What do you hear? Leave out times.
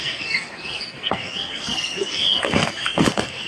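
Footsteps crunching and snapping through dry leaves and twigs on a forest trail, at an irregular walking pace, with small birds chirping throughout.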